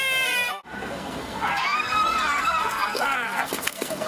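Excited high-pitched voices: a long held call that cuts off suddenly under a second in, then, over the noise of a street crowd, another high, wavering drawn-out vocal call.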